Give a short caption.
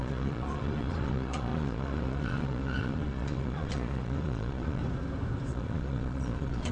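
Powell-Hyde cable car running along its rails, a steady low rumble heard from on board.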